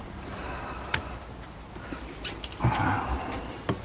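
Locking pliers (mole grips) clicking and scraping against metal as they try to grip a snapped-off bolt stub broken off flush in a motorcycle cylinder head. A few sharp, faint clicks, with a short scrape about three seconds in.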